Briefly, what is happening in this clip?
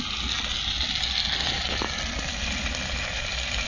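Goulash ingredients, with sweet paprika and goulash spice, frying with a steady sizzle in a cauldron over a campfire.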